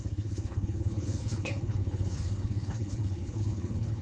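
A small engine running steadily with a fast, even pulse, and a short sharp click about one and a half seconds in.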